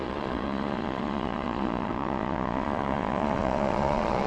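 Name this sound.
train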